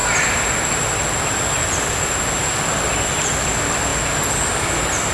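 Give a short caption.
Insect chorus.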